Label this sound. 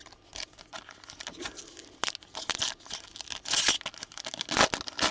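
card pack wrapper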